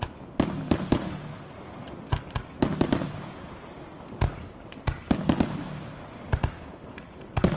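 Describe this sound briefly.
Aerial firework shells bursting one after another: sharp bangs, each trailed by an echoing rumble.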